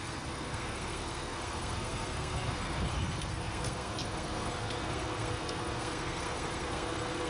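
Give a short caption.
Fire engine's diesel truck engine running steadily as it rolls slowly past at parade pace, a low rumble with a steady engine drone.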